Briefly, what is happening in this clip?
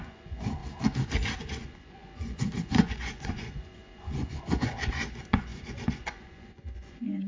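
Kitchen knife cutting slices from a lemon on a wooden cutting board: repeated cutting strokes through the fruit, with several sharp knocks as the blade meets the board.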